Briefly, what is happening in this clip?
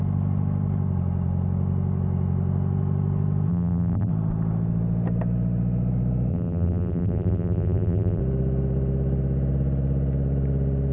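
Honda CBR650F inline-four engine running at a low, steady speed.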